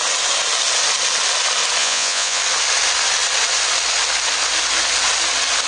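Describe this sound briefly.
Chopped leafy greens sizzling and steaming in hot oil in an iron wok: a steady hiss.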